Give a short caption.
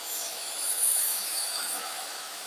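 Oxy-fuel cutting torch cutting through a steel gear ring, a steady high hiss that wavers as the jet of oxygen burns through the metal and throws sparks.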